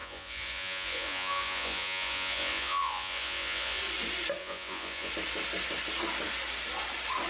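Chicken and brown rice sizzling in a frying pan on the stove, a steady hiss being stirred, with a sharp clink about halfway through and a run of quick light scrapes after it.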